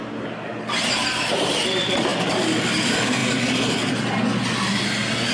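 Two R/C monster trucks launching off the start line about a second in and racing, their motors and geartrains running hard with tyre noise on a concrete floor.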